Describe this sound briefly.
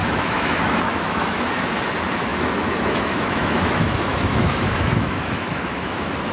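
Class 153 single-car diesel railcar running slowly over the station approach tracks: the steady sound of its underfloor diesel engine and its wheels on the rails.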